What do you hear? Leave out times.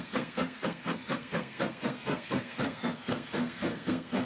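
Two Austerity 0-6-0 saddle tank steam locomotives working a train past, their chimney exhaust beats coming in a fast, even rhythm that grows louder as they approach.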